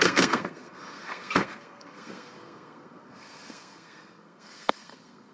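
Handling noise inside an SUV's cabin: a burst of rustling and knocks at the start, a sharp knock about a second and a half later, then a single sharp click around four and a half seconds in.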